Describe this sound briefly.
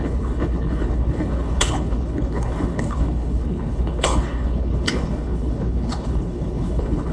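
Close-miked chewing of breaded fried okra.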